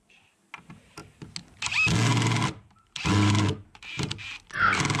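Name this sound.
impact driver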